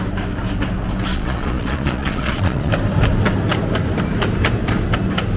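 Small plastic wheels of a pulled shopping basket trolley rattling and clicking over the joints of a tiled floor, a quick, uneven run of clicks that grows busier about one and a half seconds in, over a steady low hum.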